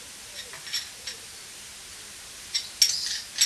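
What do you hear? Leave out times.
Light metallic clicks and ticks in a few short clusters: a small wrench working the clamp bolts of a hand brake-pipe flaring tool as they are tightened.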